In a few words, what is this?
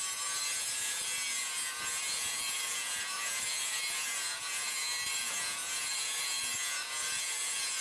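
angle grinder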